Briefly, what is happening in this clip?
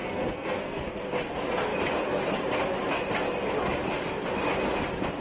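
Interior of New Orleans Public Service streetcar 832 running along the track: a steady hum with frequent clicking and rattling from the wheels and car body.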